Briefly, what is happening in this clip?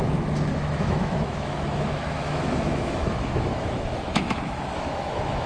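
Wind buffeting the microphone over waves lapping against the rocky seawall.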